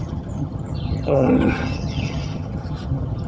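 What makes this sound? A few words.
breathing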